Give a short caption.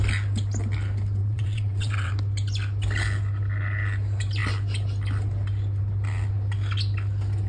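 A parrotlet unrolling a kitchen paper towel roll: crinkly paper rustling and short scratchy clicks as the bird tugs and the roll turns, with a few heavier knocks, over a steady low hum.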